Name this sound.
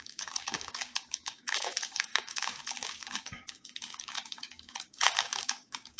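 plastic wrapper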